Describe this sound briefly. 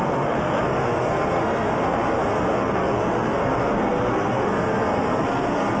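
GE LM1500 industrial gas turbine running at a steady setting: a loud, even roar with no change in pitch.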